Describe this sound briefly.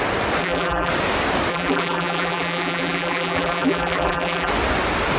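Steady rush of a shallow, rocky river flowing below a dam spillway.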